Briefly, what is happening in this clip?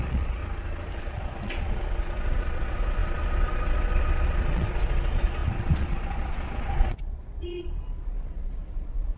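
Low, steady vehicle idling hum.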